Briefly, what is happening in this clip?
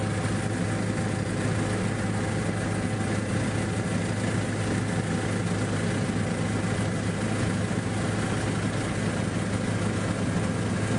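Bell helicopter in flight heard from inside the cabin: a steady, loud drone of rotor and engine with a thin high whine on top.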